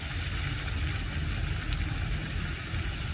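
Steady outdoor background noise: a low, fluctuating rumble with an even hiss over it, and no distinct events.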